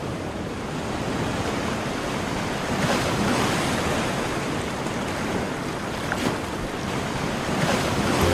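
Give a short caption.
Ocean surf: waves breaking and washing in as a steady rush.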